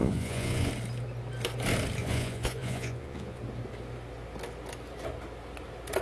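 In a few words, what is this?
sewing machine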